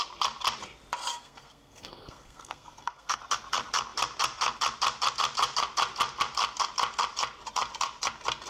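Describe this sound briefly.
Chef's knife chopping onion on a plastic cutting board.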